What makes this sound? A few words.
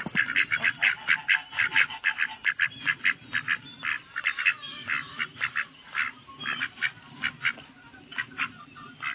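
goose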